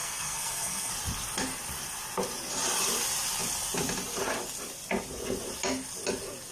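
Curry masala sizzling in oil in a steel pan while a wooden spatula stirs it, knocking and scraping against the pan about half a dozen times.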